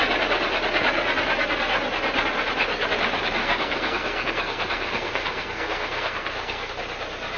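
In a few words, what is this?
train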